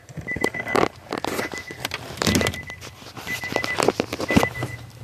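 Handling noise from working at a car's wiring under the dash: scattered clicks and knocks of a test light probe and plastic connectors, with rustling between them. A faint high-pitched tone comes and goes in the background.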